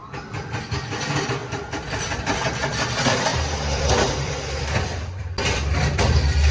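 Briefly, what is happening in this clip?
Electric pallet truck running across a concrete warehouse floor: its motor whines rising as it pulls away, with a rattling clatter.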